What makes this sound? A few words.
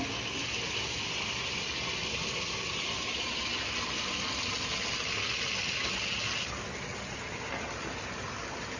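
running water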